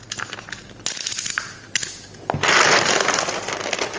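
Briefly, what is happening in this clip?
Plastic courier mailer bag crinkling and rustling as it is cut open with a utility knife and torn apart.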